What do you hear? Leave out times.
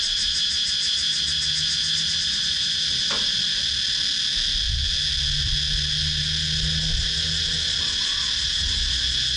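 Cicadas chorusing in a steady, unbroken high drone. A low rumble comes and goes underneath.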